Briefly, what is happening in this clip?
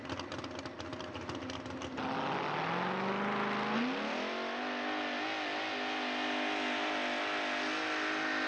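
Modified four-wheel-drive pulling truck engines at full throttle hauling a weight-transfer sled.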